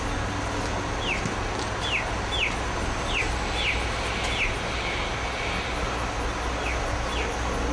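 Outdoor natural ambience: a steady hiss with a series of short falling chirps, about nine in all, coming in irregular runs.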